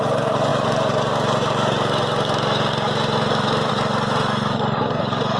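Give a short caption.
Power weeder's small engine running steadily under load as its rotary tines churn the soil.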